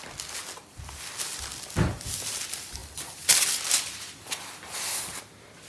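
Saree cloth rustling and scraping as it is handled and unfolded by hand, in uneven bursts, with one loud thump about two seconds in.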